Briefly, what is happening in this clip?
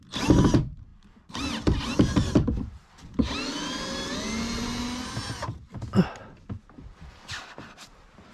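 A power drill running in bursts.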